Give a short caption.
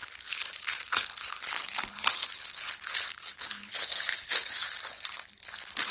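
Plastic shrink wrap being peeled off a DVD case and crumpled by hand, giving a dense, irregular crinkling and crackling.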